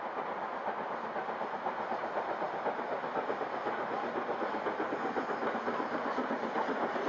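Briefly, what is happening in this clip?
LMS Hughes 'Crab' 2-6-0 steam locomotive 13065 working a passenger train past, growing steadily louder as it approaches.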